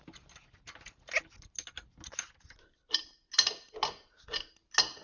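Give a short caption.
A wrench working the threaded bolt of a power hammer's die, giving a string of irregular sharp metallic clicks and clinks, some ringing briefly.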